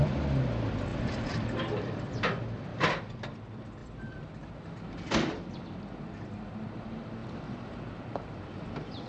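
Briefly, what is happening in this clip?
A car engine running and passing on a street.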